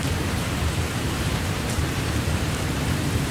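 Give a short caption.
Heavy rain in a thunderstorm, a steady hiss with a low rumble underneath, as a double-stack container freight train rolls past.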